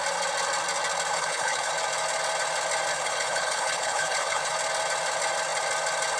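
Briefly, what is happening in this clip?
Model diesel locomotive engine sound from a Loksound v5 sound decoder playing through two small Sugar Cube speakers in an HO scale Atlas MP15DC, running steadily with the locomotive standing still. The sound is thin.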